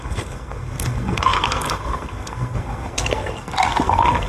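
Close-up eating sounds: scattered small clicks and crunches from chewing pizza, in two clusters about a second in and again about three seconds in, with a glass of iced cola being lifted to drink near the end.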